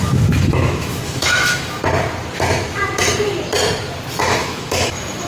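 Meat cleaver chopping through a bone-in piece of beef on a wooden log chopping block: about nine sharp chops in a steady rhythm, roughly one every half second, stopping near the end.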